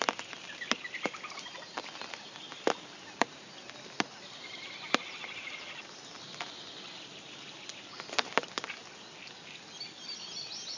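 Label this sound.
rain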